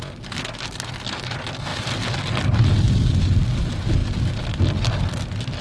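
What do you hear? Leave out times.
Volkswagen Vento's 1.2 TSI four-cylinder petrol engine and tyres on the move.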